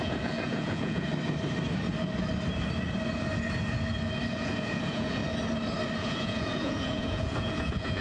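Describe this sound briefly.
Double-stack intermodal freight train's well cars rolling past at close range: steel wheels on the rails making a loud, steady rumble, with steady ringing tones over it.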